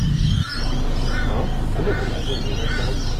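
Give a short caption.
Birds calling again and again in high, wavering cries over a low, steady rumble.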